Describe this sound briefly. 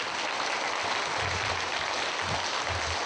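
Audience applauding: dense, steady clapping that breaks out all at once.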